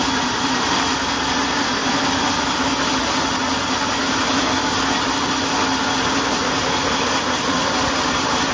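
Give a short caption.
Large band sawmill's blade running through a log, cutting a long board: a steady sawing hiss with an even hum and high whine that doesn't change.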